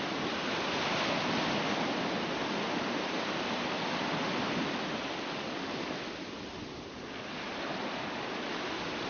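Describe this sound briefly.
Sea waves washing onto a beach: a continuous rush of surf that swells and eases in turn as each wave comes in.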